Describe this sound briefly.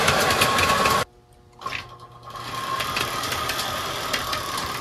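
Lionel Trains n' Truckin' toy train running, its small electric motor whirring with a rattle of wheels on the track. The sound comes in several stretches broken by sudden breaks of near silence.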